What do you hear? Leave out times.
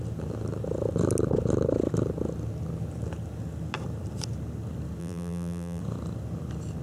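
Tabby cat purring steadily close to the microphone.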